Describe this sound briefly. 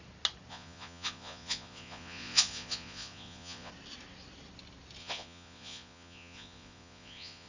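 A screwdriver and small parts clicking and tapping against the plastic frame of a CD changer's laser deck as screws are worked out. Scattered sharp clicks.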